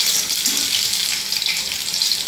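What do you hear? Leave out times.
Battered green chillies (chilli bajji) sizzling as they deep-fry in hot oil in a black iron wok: a steady crackling hiss.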